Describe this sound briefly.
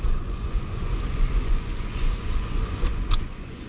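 Wind rumbling and buffeting on the microphone of a camera riding on a moving bicycle, rising and falling in gusts, with a few sharp clicks.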